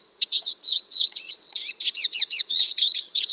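Birds chirping: a run of quick, high chirps, sparse at first and crowding into a dense chatter from about one and a half seconds in.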